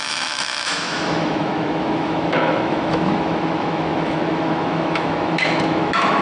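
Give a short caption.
MIG welding arc on steel crackling and hissing in runs.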